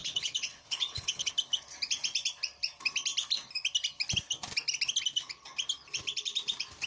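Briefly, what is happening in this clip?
European goldfinch twittering and calling in a rapid, almost unbroken chatter of sharp chirping notes. This is the contact call goldfinches use in the wild to call to one another, the sound used to set caged goldfinches singing.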